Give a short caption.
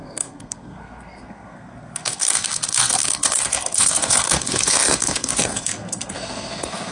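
Foil Yu-Gi-Oh booster pack wrapper being torn open and crinkled.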